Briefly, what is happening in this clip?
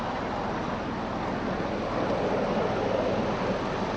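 Miniature ride-on train running along its track, heard from aboard a riding car: a steady rumble of small wheels on the rails.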